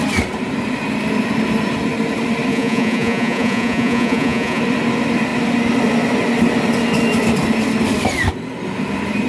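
Electric centrifugal juicer running on high with a steady motor whine. There is crunching near the start and again about six and a half to eight and a half seconds in as produce is pushed down the feed chute into the spinning cutter, and the sound drops for a moment just before eight and a half seconds in.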